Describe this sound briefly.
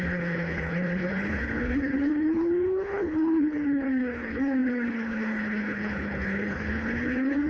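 Formula 1 car engine heard close up from onboard, running at low revs at street pace.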